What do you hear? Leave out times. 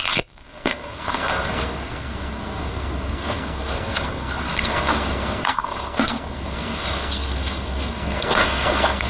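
Grey plastic toy viaduct pieces being handled: scattered light clicks and knocks of hard plastic.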